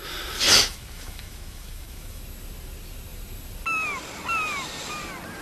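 A brief breathy sound near the start, then, after a cut to the waterside, a series of short, falling mewing calls from gulls, four or five in quick succession.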